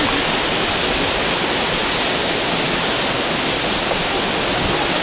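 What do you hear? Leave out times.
Loud, steady hiss that covers the whole sound track without change, typical of noise on an old, digitized camcorder tape.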